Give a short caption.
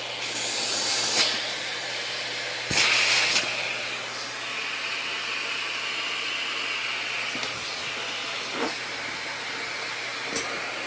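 Vacuum cleaner running with a steady hiss of air through its hose.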